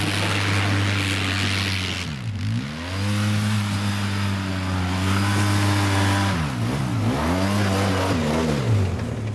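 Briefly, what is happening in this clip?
Polaris Sportsman 700 ATV engine running hard as the quad spins donuts in the snow.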